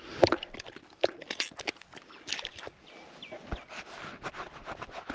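Handling noise from an action camera as its fogged lens is wiped: irregular clicks, knocks and rubbing on the camera body right at the microphone, the sharpest knock less than half a second in.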